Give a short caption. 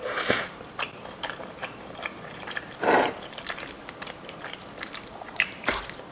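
Close-miked eating of spaghetti.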